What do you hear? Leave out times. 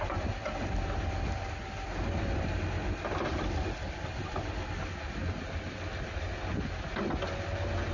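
Heavy diesel earthmoving machinery at work.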